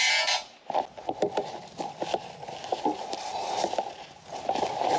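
Boots crunching and shuffling on packed snow and ice, with scattered short knocks. It opens with a brief shrill squeal, the loudest sound of the moment.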